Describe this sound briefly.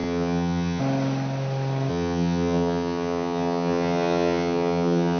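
Cessna 402B's twin piston engines and propellers droning steadily at climb power after takeoff, heard inside the cockpit, with a slow rise and fall in level.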